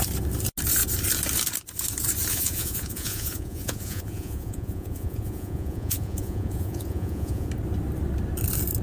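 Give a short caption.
Chocolate bar packaging being handled: scattered crinkles and taps of cardboard and foil, over a steady low hum inside a car.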